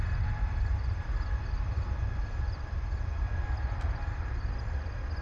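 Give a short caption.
Twin Pratt & Whitney PW1500G geared turbofans of an Airbus A220-300 at takeoff thrust on the takeoff roll: a loud, steady deep rumble with a faint steady whine, fading slowly as the jet moves away.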